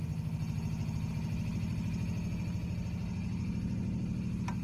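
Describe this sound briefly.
GE AC44CW diesel-electric locomotive's 16-cylinder engine running steadily close by: a loud, deep, pulsing drone.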